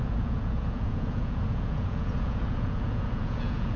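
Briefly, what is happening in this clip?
Diesel engine of a semi-truck idling steadily, heard from inside the cab.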